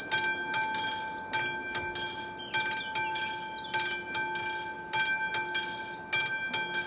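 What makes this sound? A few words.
level crossing bell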